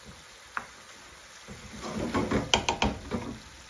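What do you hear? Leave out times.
A long spoon stirring and scraping a chicken curry mixture round a metal pan in two spells.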